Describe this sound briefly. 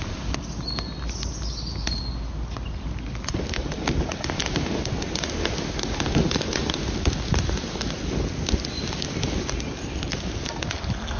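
Wood campfire crackling.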